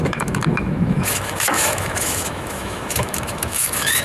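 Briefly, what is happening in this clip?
Stone pestle pounding and grinding roasted tomatoes in a granite mortar: many irregular stone-on-stone knocks.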